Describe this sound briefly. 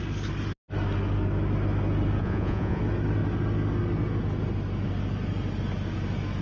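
Diesel engine of a Thaco Forland truck loaded with acacia logs, running with a steady low drone as it crawls along a rough dirt track.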